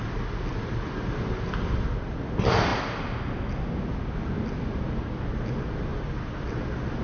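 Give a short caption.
Steady low rumble of background vehicle traffic.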